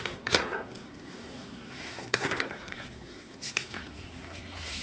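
Sheets of drawing paper being handled and moved by hand: a few crisp paper rustles and slaps, with a softer sliding hiss near the end.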